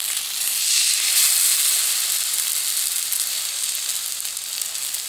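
Slices of egg-dipped bread (French toast) sizzling in butter in a frying pan, a steady high hiss that cuts off suddenly near the end. A few piano notes follow.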